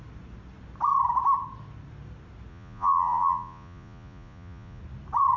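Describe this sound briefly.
Zebra dove cooing.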